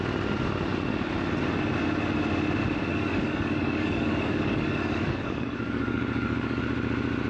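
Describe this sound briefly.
Triumph Scrambler 1200 XC's 1200 cc parallel-twin engine running under way, its note rising and falling several times with throttle and gear changes, over steady road and wind rush.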